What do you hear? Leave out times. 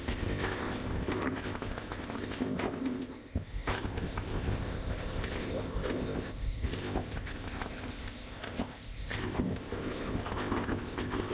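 Mountain bike riding fast down a dirt trail: continuous tyre noise and the bike rattling over bumps, under a steady hum, with wind on the microphone.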